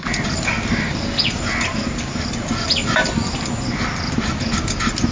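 Slit eggplants being turned and rubbed with spices by hand in a steel bowl, giving soft rustles and light knocks, over a steady low background noise with a few short high calls.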